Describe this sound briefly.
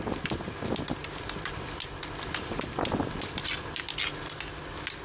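Ski pole tips clicking on asphalt as two roller skiers pole along, with the rolling of roller ski wheels on the road underneath.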